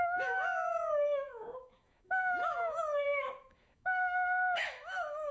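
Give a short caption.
A small terrier 'talking'.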